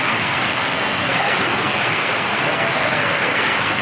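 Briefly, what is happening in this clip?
Steady rush of running water, even and unbroken, with a faint steady high-pitched hiss above it.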